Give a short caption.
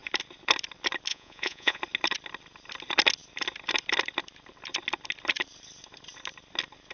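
Mountain bike on Michelin Country Mud knobby tyres rattling and clattering over a bumpy dirt and gravel track.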